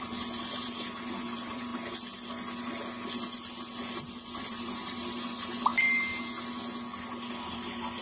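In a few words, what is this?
polishing wheel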